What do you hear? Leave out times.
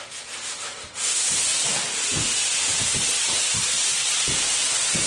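SmartStick drywall angle sander on a pole working a ceiling inside corner, sandpaper scratching back and forth over the dried joint compound.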